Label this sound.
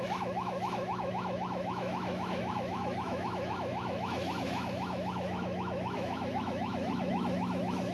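siren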